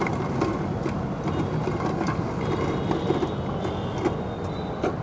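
Steady hum of city road traffic, with a few light clicks over it.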